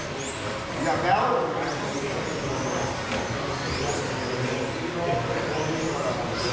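Electric RC touring cars with 21.5-turn brushless motors running laps, their high motor whines rising and falling in pitch with throttle, over background chatter.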